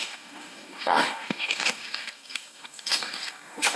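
A few sharp clicks and snaps of a playing card being flicked and handled between the fingers, with two crisp snaps near the end.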